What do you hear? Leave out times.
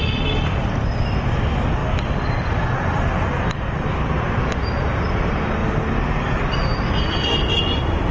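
Steady street traffic noise.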